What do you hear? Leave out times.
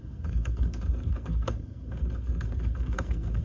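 Typing on a Hansung GK787SE OfficeMaster mechanical keyboard with lubricated, low-noise Hawk non-click switches: an irregular stream of key strokes.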